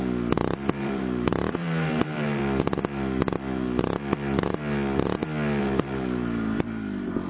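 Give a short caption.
Montesa 260 trial bike's big-bore single-cylinder two-stroke engine, freshly rebuilt and still cold.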